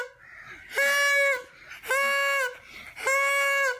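A noisemaker honking loudly over and over to wake a sleeper: one steady-pitched honk about every second, each dropping in pitch as it ends.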